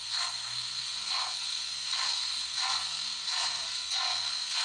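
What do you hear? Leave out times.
Model steam locomotive's sound system: a steady running hum.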